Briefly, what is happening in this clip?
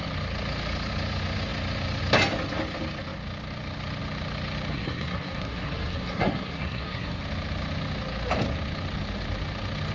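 John Deere 410L backhoe loader's diesel engine running steadily, with several sharp clunks as the loader arms and bucket are worked.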